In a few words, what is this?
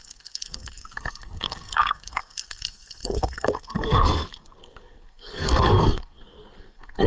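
water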